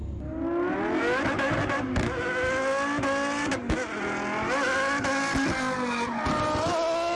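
BMW E46 M3's straight-six engine revving high while drifting, the revs climbing about a second in and then rising and falling repeatedly, with tyres squealing.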